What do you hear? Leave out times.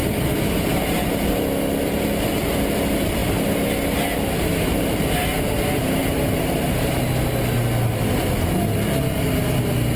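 TVR Tuscan race car's engine heard loud from inside the cabin at racing speed.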